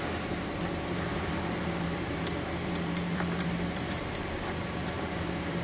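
Steady low hum of a semi-automatic carrier-tape taping machine standing powered. About halfway through, a quick run of about eight light clicks comes over two seconds.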